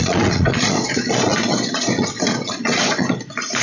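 Wooden spatula scraping and tossing fried rice around a metal wok, over a steady sizzle as the rice fries towards crisp.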